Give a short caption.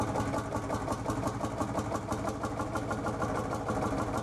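Lanz Bulldog tractor's single-cylinder two-stroke hot-bulb engine running with a rapid, even beat.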